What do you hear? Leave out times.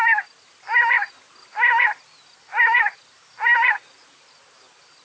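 Common quail calling.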